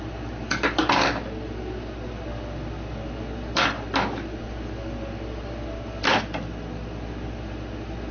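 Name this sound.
sewing machine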